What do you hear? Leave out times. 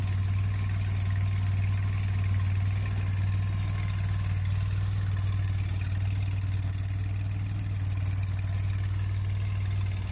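DeLorean DMC-12's PRV V6 idling steadily through an aftermarket ceramic-coated DPI exhaust with cat-delete test pipes.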